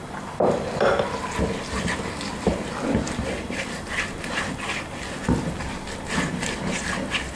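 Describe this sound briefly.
Silicone pastry brush oiling the inside of a plastic mixing bowl: faint, quick strokes and dabs against the bowl wall.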